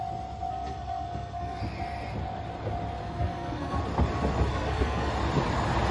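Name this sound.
train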